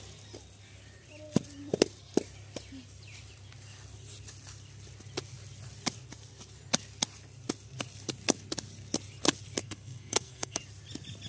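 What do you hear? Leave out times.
Hands slapping and patting wet cow dung, shaping it into dung cakes.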